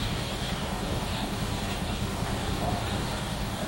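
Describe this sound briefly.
Outdoor ambience.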